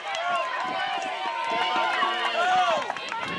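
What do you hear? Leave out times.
Many voices of a sideline crowd shouting and calling out at once, overlapping continuously without clear words.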